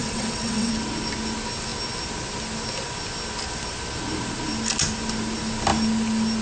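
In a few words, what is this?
scissors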